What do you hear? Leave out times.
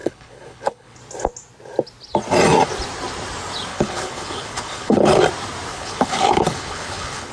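Cleaver chopping red onion on a wooden cutting board.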